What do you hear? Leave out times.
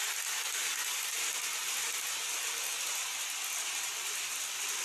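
Model train of 14-series blue coaches rolling along the track: a fast, dense clatter of wheels over the rail joints with a high hiss.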